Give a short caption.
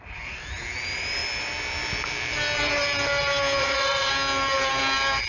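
Dremel rotary tool with a grinding-stone bit spinning up and grinding into the plastic steering column cover to enlarge a hole.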